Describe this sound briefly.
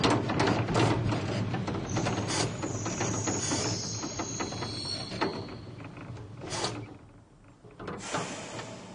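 Manx Electric Railway Car No. 1, a Victorian electric tramcar, rolling slowly over depot points and curves, its wheels and running gear rattling and clicking steadily.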